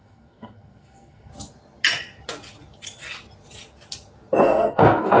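Kitchenware clinking and knocking as bottles and containers are handled on a kitchen bench: light scattered clicks, then three louder knocks close together near the end.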